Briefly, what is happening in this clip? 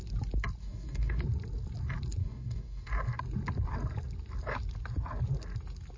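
Muffled underwater sound picked up by a camera held below the surface: a steady low rumble of moving water with irregular sloshing and bubbling swells and small scattered clicks.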